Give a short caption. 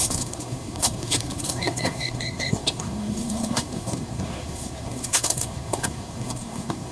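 Clicks, knocks and scraping of plastic and metal parts as an LED TV is taken apart by hand: cable connectors unplugged and boards and casing handled.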